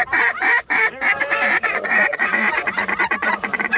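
A large flock of geese honking overhead, many short calls overlapping in a constant clamour.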